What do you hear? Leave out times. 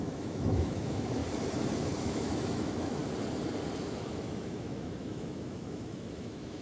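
Ocean surf breaking on a rocky shoreline and washing through the rocks: a steady rush of foam that swells as waves come in.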